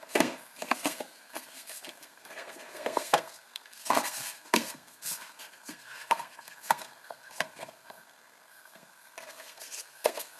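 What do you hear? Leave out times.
Hands opening and handling a smartphone's cardboard box: scattered slides, taps and rustles of card, as the phone is lifted out of its tray and set down on a hard tabletop.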